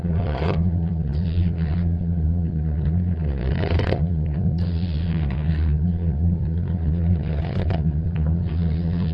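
Hands squeezing and crumbling dry cornstarch powder, giving soft squeaky crunches in irregular bursts, the strongest about three and a half seconds in. A steady low rumble runs underneath.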